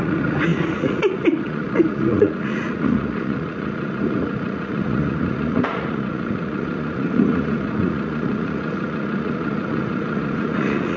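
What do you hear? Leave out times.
Peugeot J7 van's engine idling steadily, heard from inside the bare metal load area.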